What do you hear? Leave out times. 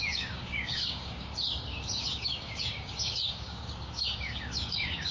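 Birds chirping without a break: many short, quick downward-sliding chirps that overlap, over a faint low steady hum.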